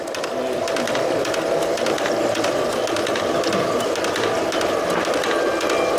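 A small electric motor and gearing of a garden-railway model running steadily, with many rapid, irregular clicks and rattles over the hum.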